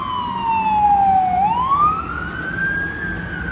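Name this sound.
fire engine siren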